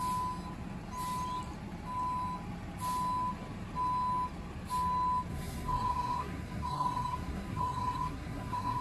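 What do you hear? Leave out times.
Front-end loader garbage truck reversing: its backup alarm beeps at one steady pitch in an even, repeating rhythm over the low, steady running of the diesel engine.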